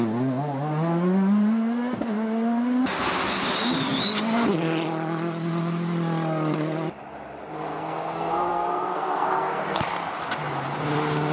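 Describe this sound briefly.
Rally cars, Škoda Fabias and a Ford Focus WRC, driven hard past the microphone one after another. Their engines rev up and drop back repeatedly through gear changes and braking. The sound cuts abruptly from one car's pass to the next a few times.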